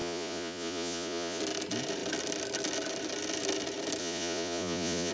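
Reefbot automated aquarium water tester running steadily as it fills its glass test vial: the sound of its small pump and motors at work, with a dense fine ticking over a steady hiss.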